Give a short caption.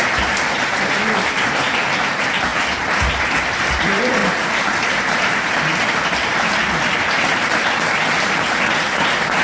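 Audience applauding steadily.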